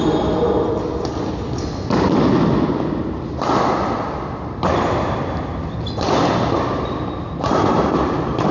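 Badminton rackets hitting a shuttlecock in a rally: six sharp smacks, one every second or so, each ringing on in the echo of a large hall.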